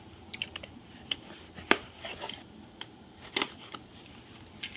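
Folding knife blade slitting the packing tape on a cardboard box, with scattered short scratches and taps of the blade and hands on the cardboard; the sharpest click comes about two seconds in.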